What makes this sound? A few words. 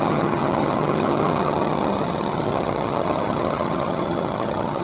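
truck convoy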